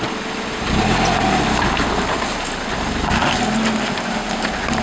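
Car engine picking up revs about a second in as the car is eased over rocks, with scattered sharp clicks and a short crunching burst about three seconds in.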